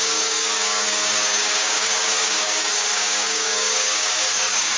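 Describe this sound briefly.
Align T-Rex 250 electric RC helicopter in flight: a steady buzzing hum from its motor and main rotor, with a constant hiss on top.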